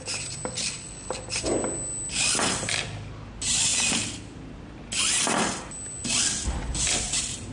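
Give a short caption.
Two micro RC cars, the Q25 Jeep among them, with their tiny electric motors and gearboxes whirring in about seven short bursts as the throttle is worked, with a few light clicks between.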